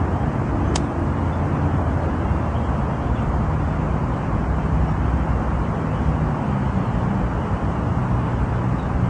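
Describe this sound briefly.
Golf cart on the move.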